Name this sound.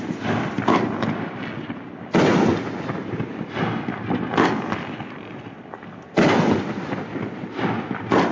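fireworks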